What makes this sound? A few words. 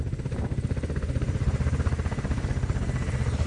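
helicopter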